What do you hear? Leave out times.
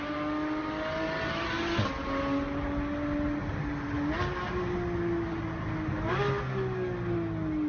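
Porsche 991 GT3's naturally aspirated flat-six through an Fi valved catback exhaust, heard from inside the cabin. The engine is high-pitched and climbs under acceleration, dropping sharply in pitch at two upshifts.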